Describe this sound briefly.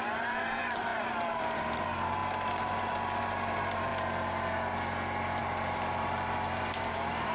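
Toyota Land Cruiser 70-series engine revving under load as the truck crawls over rough ground.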